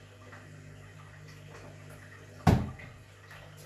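A single sharp thud of a dart striking the dartboard, over a steady low hum.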